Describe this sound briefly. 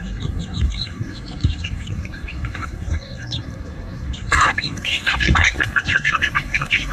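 Chickens clucking while young chicks peep in many short, high chirps as they feed.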